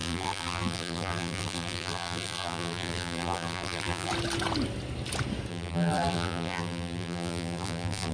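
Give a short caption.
Hands and a caught catfish splashing in shallow muddy water: irregular splashes, sloshes and trickles. Several short wordless voice sounds come in between.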